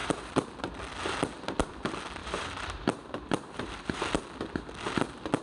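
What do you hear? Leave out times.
Aerial fireworks going off overhead.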